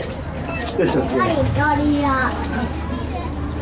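Voices of onlookers talking, children among them, with a few raised exclamations about a second in.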